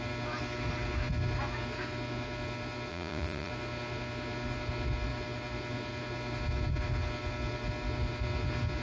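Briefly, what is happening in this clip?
Steady electrical hum made of several fixed tones, with irregular soft low thuds coming and going over it.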